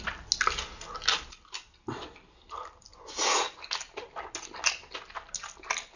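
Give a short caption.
Close-miked eating of Chapagetti black bean noodles: wet slurping and chewing, a rapid irregular run of smacks and clicks with short pauses between mouthfuls.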